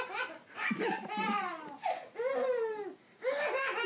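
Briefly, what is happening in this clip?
Baby laughing, high-pitched, in about five bouts of laughter with short pauses between them.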